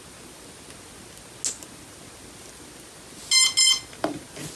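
Quadcopter's brushless motors sounding the ESC power-up beeps as the battery is plugged in: a sharp click about a third in, then two short beeps in quick succession and a longer beep at the end, with a few soft knocks in between.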